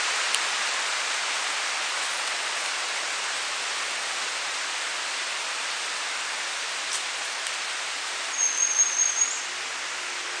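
Native bush ambience: a steady rush of flowing stream water. A bird gives one short, high, rapid trill about eight and a half seconds in, and faint high chirps tick evenly, about three a second.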